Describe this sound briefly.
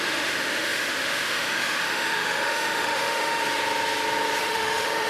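Sunnen HBS-1300 resurfacing machine running steadily, its rotating cutter taking material off the deck face of a weld-repaired Volvo 240 aluminum cylinder head as the table feeds the head under it. It is a continuous machining noise with several steady whining tones that shift a little as the cut goes on.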